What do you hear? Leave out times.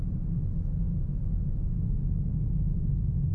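Steady low road and tyre rumble inside a Honda Clarity's cabin as it drives along in electric (EV) mode, with no engine note.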